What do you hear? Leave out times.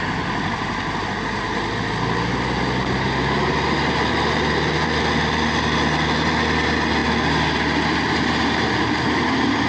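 Kubota M6040SU tractor's diesel engine running steadily under load as it drives a rear rotary tiller through wet paddy mud.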